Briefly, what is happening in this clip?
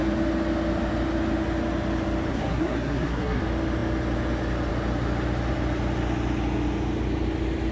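Bobcat telehandler's diesel engine running steadily while its hydraulic telescopic boom lifts a pallet of concrete blocks, with a constant tone sitting over the engine noise.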